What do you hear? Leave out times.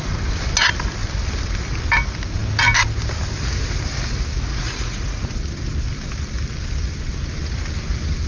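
Shrimp fried rice sizzling in a skillet on a gas-canister stove.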